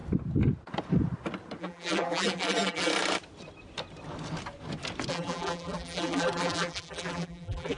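Hand-work handling noise as a relay and its wiring are fitted in a truck's engine bay: a few dull knocks in the first second, a loud rasping scrape for about a second, then quieter rustling with small clicks.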